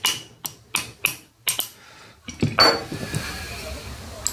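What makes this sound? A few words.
mallet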